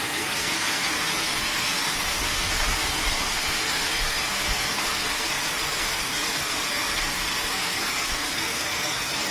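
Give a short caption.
Steady rush of a waterfall and a mountain stream cascading over rocks: an unbroken hiss of falling, splashing water.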